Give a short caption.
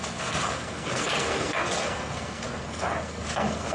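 Tracked excavator demolishing a building: its diesel engine runs steadily under loud, repeated crashes and scraping as walls and metal roofing break and fall.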